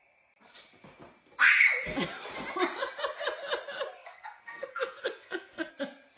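Laughter breaking out suddenly and loudly about one and a half seconds in, then running on in quick repeated bursts of several laughs a second before fading near the end.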